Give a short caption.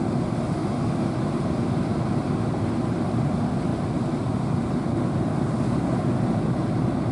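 Rough surf breaking in a steady rushing roar, with wind buffeting the microphone.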